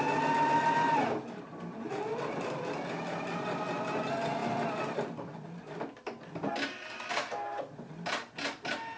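Electric sewing machine stitching a seam. The motor whine rises as it speeds up and runs for about two seconds, eases briefly, then runs again for about three seconds; in the last few seconds it goes in short stop-start bursts of a few stitches at a time.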